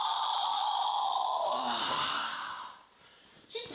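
A person's long, breathy sigh that fades out about three seconds in, followed by a short click near the end.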